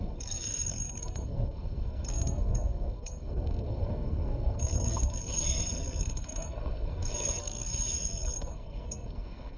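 Spinning reel being cranked in short spurts, its gears giving a high whine for a second or two at a time, as a small jig is worked back on light line. A steady low rumble of wind on the microphone runs under it.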